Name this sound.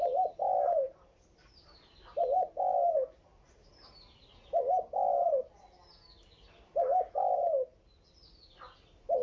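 spotted dove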